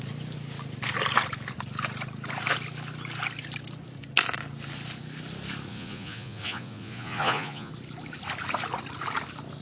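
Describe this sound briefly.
Hands sloshing and splashing in shallow muddy pond water, with trickling and irregular splashes as the water is groped through and stirred.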